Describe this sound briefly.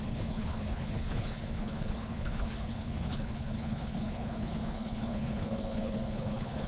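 Scania N94UB bus's rear-mounted diesel engine running as the bus drives, heard from inside the passenger saloon.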